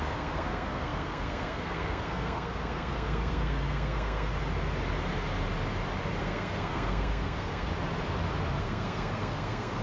Sec., Dongmen Rd., East Dist., Tainan City - Train traveling through
Next to the railway, Traffic sound, Train traveling through
Zoom H2n MS+XY